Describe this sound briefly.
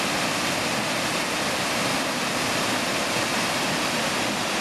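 Mountain waterfall: white water pouring steadily down a rocky cascade and breaking over boulders, a loud, even rush.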